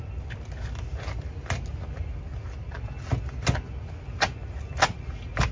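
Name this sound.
lobster shell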